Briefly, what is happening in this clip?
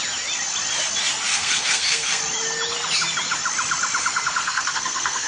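Outdoor nature ambience: birds chirping and trilling over a steady high insect whine.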